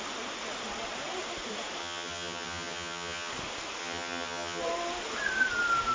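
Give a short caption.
Steady rush of stream water and small waterfalls spilling into a rock pool, with faint voices in the background.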